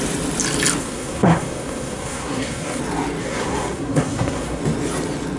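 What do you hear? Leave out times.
Water poured into a pan of thick curry masala paste.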